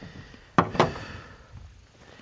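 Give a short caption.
A knife and mushroom pieces knocking on a pickup truck's tailgate while a chicken-of-the-woods mushroom is trimmed.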